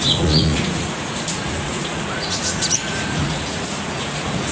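Caged sogok ontong (spiderhunter) giving short, high chirps in three brief bouts over a steady background hiss. These are the first tentative chirps of a bird starting to call.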